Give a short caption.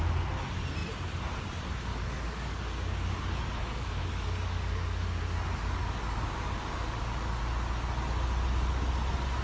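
Steady rushing noise of floodwater and car traffic on a flooded street, with a heavy low rumble underneath.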